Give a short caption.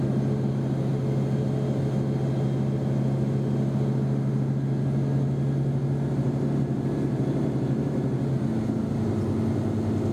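Mercedes-Benz O345 Conecto G articulated bus's OM457hLA six-cylinder turbodiesel idling steadily.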